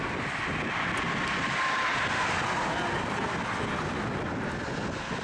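Steady road noise of a car driving along: tyre and engine noise, with no distinct events.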